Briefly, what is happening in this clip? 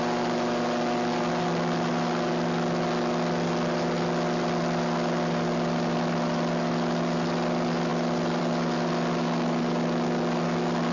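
RAF 2000 gyroplane's engine and pusher propeller running steadily.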